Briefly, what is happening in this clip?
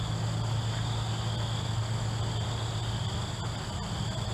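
Steady background of a low hum and a high, wavering whine.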